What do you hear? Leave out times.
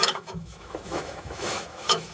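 Wrench turning the nut on a spring-brake caging bolt: a series of short metal-on-metal strokes, unevenly spaced, as the nut is worked along the bolt's square Acme thread.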